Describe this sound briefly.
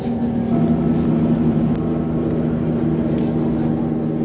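Passenger train running, heard from inside the carriage.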